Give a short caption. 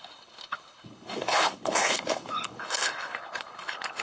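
Close-up handling sounds of green masking tape being pulled, torn and laid on a tile floor: a busy string of sharp clicks, rips and scrapes.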